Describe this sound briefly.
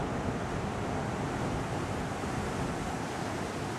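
Rubber-tyred Montreal Metro train rolling into the station alongside the platform, a loud, steady rush of noise.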